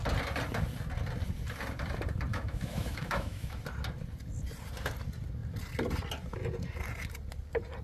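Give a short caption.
Scattered light taps, clicks and foil crinkling from handling food on a sheet of aluminium foil: a spoon drizzling oil, fish fillets being laid down and peppers cut on a metal tray, over a low steady hum.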